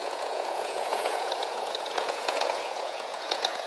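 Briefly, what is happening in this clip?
Model 060-EA electric locomotive pulling passenger coaches around a sectional track loop on a wooden floor: a continuous rumble of running wheels with clicks over the rail joints.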